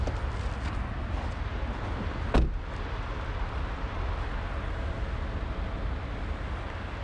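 Mercedes-Benz GL 63 AMG on the move: a steady, loud rumble of engine and tyre noise. One sharp, loud thump cuts through about two seconds in.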